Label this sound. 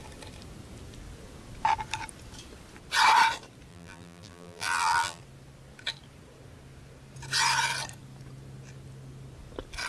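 fork on pan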